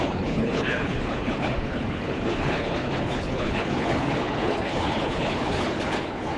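Subway train running at speed, heard from inside a car: a steady loud rumble and rattle of wheels on the track, with light clicks in the second half.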